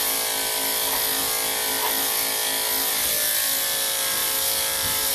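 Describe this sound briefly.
Electric dog grooming clippers fitted with a #3 3/4 blade, running steadily with a constant buzz as they are pushed through the dog's fur.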